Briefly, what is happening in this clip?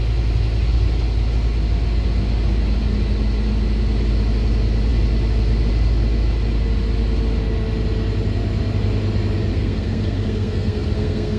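Scania bus engine and drivetrain heard from inside the passenger saloon while the bus is under way.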